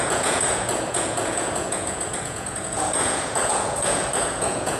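Table tennis (ping-pong) balls clicking during serve practice: paddle strikes and balls bouncing on the table, a steady run of sharp, irregular clicks, two or three a second.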